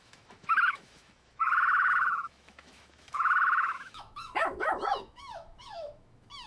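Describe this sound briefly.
A run of different animal calls in turn.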